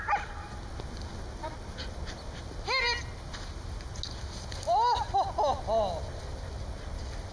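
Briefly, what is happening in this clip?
Australian Shepherd barking and yipping in short, scattered calls during an agility run.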